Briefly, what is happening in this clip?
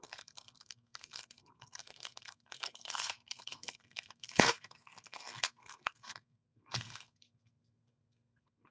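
Foil trading-card pack wrappers being torn open and crinkled in the hands.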